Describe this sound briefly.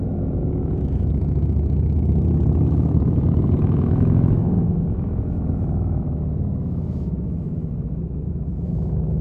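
Cruiser motorcycle engine running on the open road.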